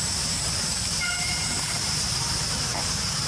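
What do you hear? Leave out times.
Insects droning steadily at a high pitch, over a low rumble.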